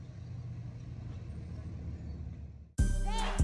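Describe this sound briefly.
Vehicle horns blowing long blasts over running truck engines.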